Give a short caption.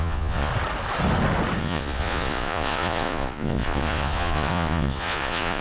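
Alpine skis (Salomon S/Force) carving turns on firm, chopped-up piste snow.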